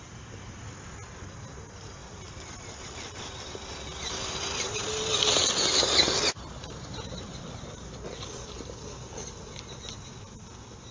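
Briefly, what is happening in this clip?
Steady high-pitched insect chorus, typical of crickets.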